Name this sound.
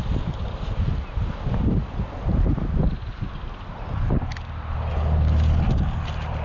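wind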